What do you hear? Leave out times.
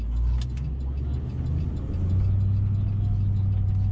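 Pickup truck's engine and road noise heard inside the cab while driving: a steady low rumble.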